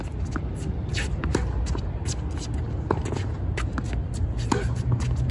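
Tennis ball struck by a racket during a baseline rally: two loud, sharp pops about three seconds apart, with fainter hits and bounces from the far end of the court in between. Shoes scuff and shuffle on the hard court.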